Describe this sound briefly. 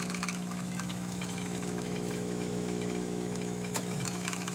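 NEC EM rotary-disc capsule counting machine running: a steady motor hum with a low tone and its overtones, broken by scattered sharp clicks of softgel capsules dropping through the chutes into amber bottles.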